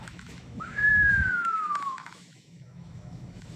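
A person whistles one long note about half a second in: it rises quickly, then slides steadily down in pitch for about a second, an admiring whistle.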